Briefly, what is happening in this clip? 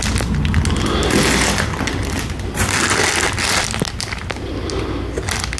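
Clear plastic packaging bags crinkling as the bagged steel mounting brackets are handled, with a few light clicks.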